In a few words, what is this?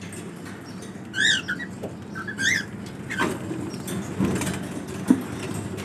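cockatiel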